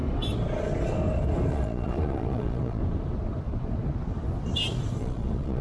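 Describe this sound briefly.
Town road traffic heard while riding a motorbike: steady engine and road noise.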